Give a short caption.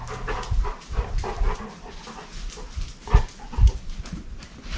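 Golden retriever trotting across hard floors, heard through a camera strapped to its back: claws clicking and paws thudding, with the dog panting.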